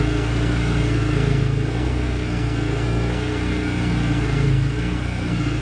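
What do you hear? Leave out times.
BMW E46 M3's S54 inline-six idling just after a start, drawing through a large open 9-inch cone filter and velocity stack.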